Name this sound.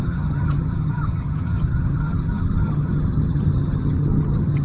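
bird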